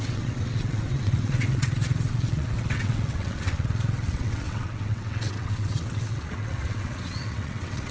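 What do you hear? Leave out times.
Street traffic noise: the low steady run of motorbike engines, swelling and fading as they pass, with scattered light clicks and clatter.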